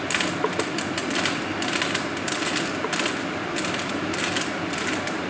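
Plastic 3x3 Rubik's cube being twisted by hand: quick, irregular clicks and clacks as its layers turn.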